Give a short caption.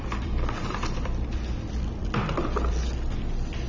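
Unboxing handling noise: black cardboard box inserts, a small plastic camera and its cable being picked up and moved.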